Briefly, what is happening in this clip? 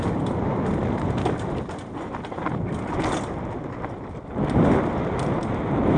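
Fast mountain-bike descent on a dry dirt trail.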